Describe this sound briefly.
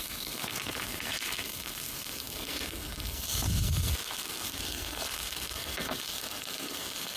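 Beef hamburger patties sizzling steadily on a small charcoal grill, with scattered crackles and pops.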